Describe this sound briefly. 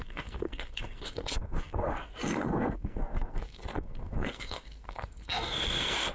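Close-up slurping and chewing of wide flat noodles in black bean sauce: several long wet slurps, with smacking and chewing between them.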